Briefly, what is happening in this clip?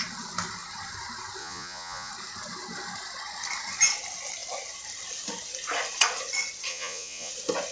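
Chopped onions and tomatoes sizzling in oil in a pan, stirred with a black spoon.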